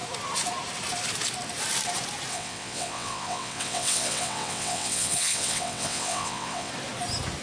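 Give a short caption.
Dry leaf litter crackling under moving macaques.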